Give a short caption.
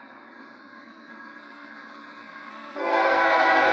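Horn of a CSX GE ES44AH diesel locomotive blowing the grade-crossing pattern.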